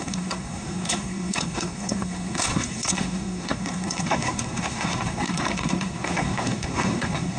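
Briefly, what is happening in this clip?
Irregular small metal clicks and taps of a wrench working the adjuster nut on the parking brake cable rod at the lever, taking up the cable's free play.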